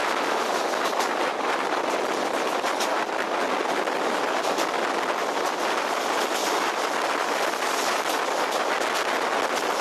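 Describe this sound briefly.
Steady rush of air and running noise of a moving passenger train, heard from an open window with no change in speed.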